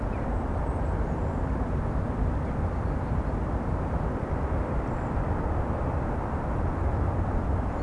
Lithuania, Vilnius, cityscape in green area
Vilnius district municipality, Lithuania, 6 November